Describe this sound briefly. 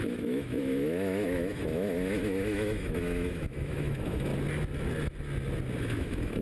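KTM 300 EXC single-cylinder two-stroke dirt-bike engine under hard riding, its pitch repeatedly climbing and dropping back as the throttle is opened and closed.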